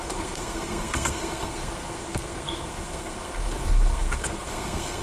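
A few sharp computer mouse clicks, spaced out, over faint room hiss, with a brief low thump about three and a half seconds in.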